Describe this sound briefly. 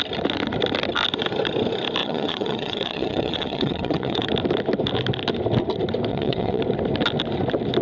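Onboard sound of a cyclocross bike being raced over rough ground: a steady rush of wind on the microphone, with frequent knocks and rattles as the bike goes over bumps.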